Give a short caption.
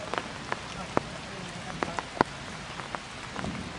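Heavy rain falling steadily, with sharp ticks of individual drops striking close by at irregular moments.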